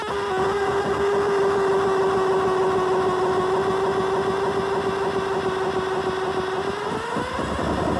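Noise pedal's droning tone through a Headrush speaker cabinet: a loud, steady, noisy pitched drone that drops a little in pitch about half a second in, holds, then slides upward near the end.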